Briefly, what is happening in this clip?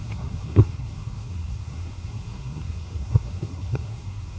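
Low steady rumble with a few scattered soft clicks and thumps.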